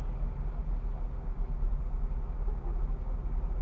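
Steady low rumble and hum in a tram's driver's cab while the tram stands still at a signal, with road traffic crossing in front of it.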